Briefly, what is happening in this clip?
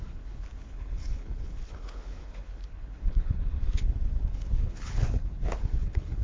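Wind buffeting the microphone throughout.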